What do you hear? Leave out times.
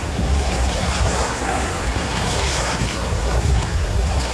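Wind and waves on open water, with a steady low rumble underneath; the noise swells and eases unevenly.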